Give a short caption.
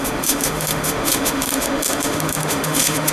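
Light rustling and small clicks from hands handling small rocket parts and foam wadding on a padded table.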